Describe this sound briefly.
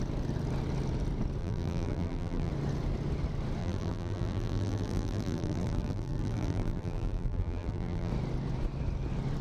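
Suzuki Intruder 800 V-twin cruiser motorcycle running at steady cruising speed, with a low engine drone and heavy wind rush on the mounted camera.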